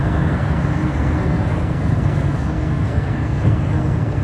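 Scania single-deck bus running at a steady cruise, heard from inside the passenger saloon: a constant low engine and road rumble with no change in pitch or level.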